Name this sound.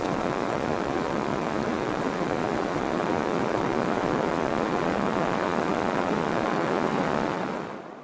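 noise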